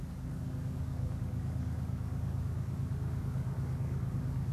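Diesel locomotives running under power, a deep engine rumble that grows steadily louder as the train approaches.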